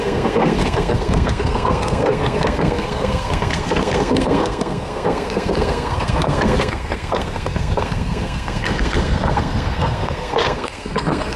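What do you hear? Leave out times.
Mountain bike rolling fast down a dirt forest trail: tyres on dirt and roots, with frequent clicks and rattles from the bike over bumps and wind buffeting the microphone.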